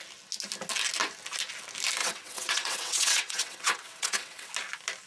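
Inflated latex twisting balloon (a black 160) being rubbed and twisted in gloved hands: an irregular run of rubbing strokes and sharp clicks as a lost pinch twist is put back in.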